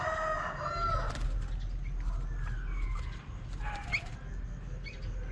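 A rooster crowing once, a pitched call about a second and a half long, followed by scattered short bird chirps and a brief sharp sound about four seconds in.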